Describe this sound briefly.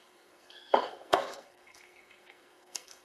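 Sticky tape being pulled and peeled by hand: a few short rustling rips.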